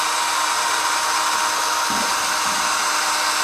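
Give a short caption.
Cordless drill running steadily with a steady whine, a 4 mm bit drilling pilot holes through a Land Rover Discovery's front wing panel.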